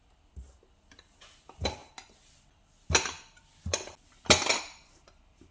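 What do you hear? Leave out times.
Small white ceramic pots with lids and ceramic bowls clinking as they are set down in a lined drawer: several light clinks.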